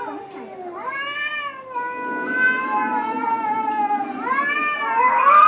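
Domestic cats yowling at each other in a face-to-face standoff: a run of long, wavering yowls, one after another, the last rising and the loudest near the end.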